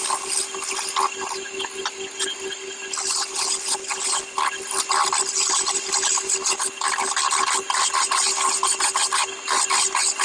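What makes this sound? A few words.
wood lathe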